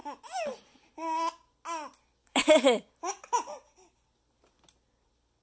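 A four-month-old baby laughing at fake coughing, in several short bouts of giggles and squeals. After a pause of over a second, a loud new bout starts just before the end.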